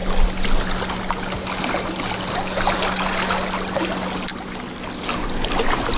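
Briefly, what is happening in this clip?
Small waves lapping and splashing against the rocks of a riprap shoreline, swelling and easing irregularly.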